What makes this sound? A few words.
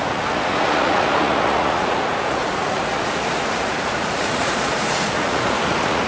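water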